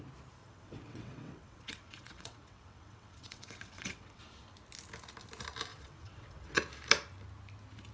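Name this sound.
spoon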